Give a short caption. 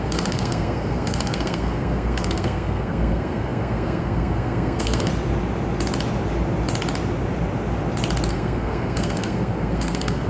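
Pulsed laser spot welder firing short bursts at a metal workpiece.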